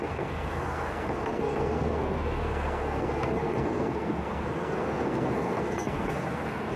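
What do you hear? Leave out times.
A long passenger train running through at speed.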